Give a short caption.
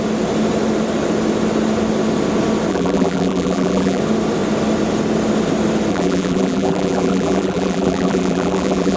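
Indian Railways WRB-1 diesel railbus running at a steady pace, heard on board: a constant drone with a steady low hum.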